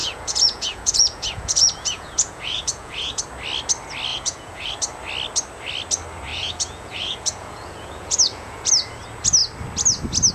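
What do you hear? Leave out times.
Marsh warbler singing.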